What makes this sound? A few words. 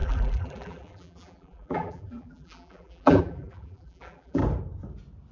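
firewood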